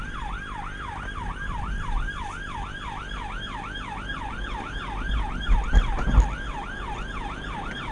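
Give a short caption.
Police car siren wailing in a fast, continuous rising-and-falling yelp, heard from inside the pursuing car over the rumble of its engine at speed.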